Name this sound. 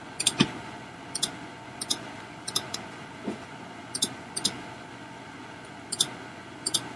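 computer mouse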